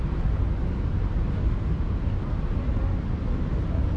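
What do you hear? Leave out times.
City street ambience beside a road: a steady low rumble of traffic.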